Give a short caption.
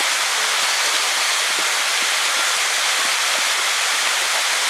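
Steady rush of a waterfall pouring into the pool below it.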